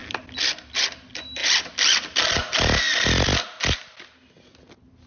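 DeWalt power driver driving a 3-inch wood screw into a wooden rack leg through a long bit extension. It runs in short, irregular spells with mechanical clicking, and there are a few dull thumps about two and a half to three and a half seconds in. The last second and a half is much quieter.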